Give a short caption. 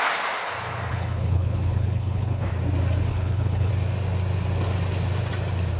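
Demolition excavator tearing into a brick building, with debris crunching and rattling.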